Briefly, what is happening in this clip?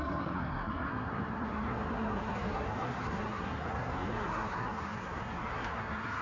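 Road traffic passing on a highway: a steady rush of cars going by that swells and fades as each passes.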